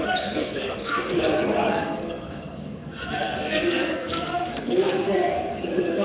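Live game sound in a gymnasium: a crowd of spectators talking and shouting over a basketball bouncing on the court, with the echo of a large hall.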